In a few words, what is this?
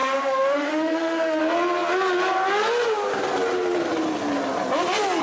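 quad bike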